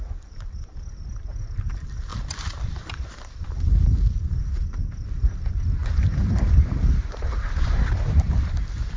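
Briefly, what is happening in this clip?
Wind buffeting the microphone: a low, unpitched rumble that rises and falls in gusts.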